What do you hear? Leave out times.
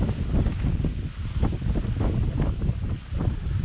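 Wind buffeting an action-camera microphone while skiing downhill, rising and falling in gusts, over the hiss of skis sliding on packed snow.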